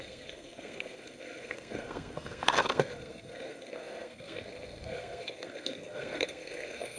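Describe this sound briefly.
Downhill mountain bike rolling over loose gravel and rock: tyres crunching and the bike rattling.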